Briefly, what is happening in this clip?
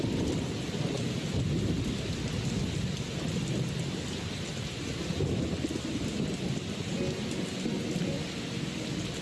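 Steady rain sounds with a continuous low rumble of thunder, a rain-and-thunderstorm ambience track.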